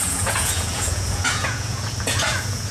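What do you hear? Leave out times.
Masala gravy boiling in an iron kadai over a wood fire, with freshly fried fish pieces in it and a spatula stirring: scattered pops and crackles over a faint steady high hiss.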